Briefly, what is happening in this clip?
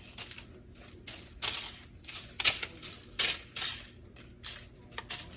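Silicone spatula scraping a buttered graham cracker crumb mixture out of a glass bowl, with crumbs falling onto parchment paper, in a series of short, dry scrapes.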